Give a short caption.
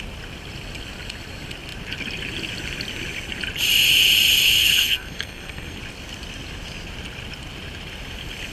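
Muffled underwater ambience through a camera's housing: a steady faint hiss with scattered light crackles.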